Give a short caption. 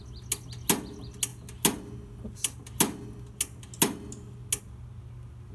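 The matchless spark igniter of a Camp Chef Deluxe Outdoor Oven's propane stove burner, clicking again and again as the right burner is being lit. There are about twenty sharp snaps, often in quick pairs, with the gas on and the burner not yet catching.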